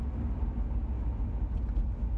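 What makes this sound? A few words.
car interior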